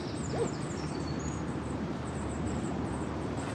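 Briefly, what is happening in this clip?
Shallow river flowing steadily over a stony bed.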